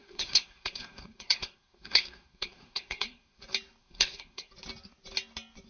Small metal bucket swinging on its handle while being carried.
hinge, metal, metallic, swinging, hinges, movement, swing